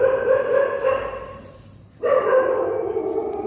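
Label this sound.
dog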